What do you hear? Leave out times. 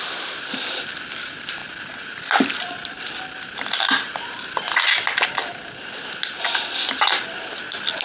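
Soft glittery slime being squeezed and kneaded by hand, giving irregular sticky clicks and pops, some sharp and some faint, with short gaps between them.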